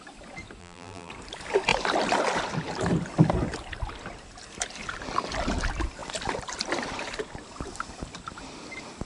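Kayak paddle strokes in calm lake water: a few irregular splashing swishes as the blades dip and pull, the loudest about three seconds in.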